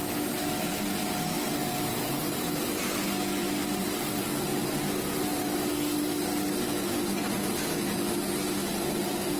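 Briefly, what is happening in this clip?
Steel wire reinforced PE pipe production line running: a steady machine hum with several held tones over a hiss, and a few sharp knocks here and there.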